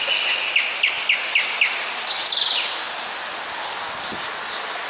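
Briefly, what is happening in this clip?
A pair of rufous horneros singing a duet.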